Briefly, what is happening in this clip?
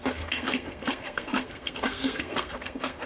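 Close-miked eating of Buldak spicy stir-fried noodles rolled in kimchi: wet chewing and mouth smacks repeating throughout.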